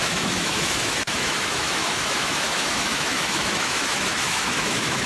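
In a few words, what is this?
ocean waves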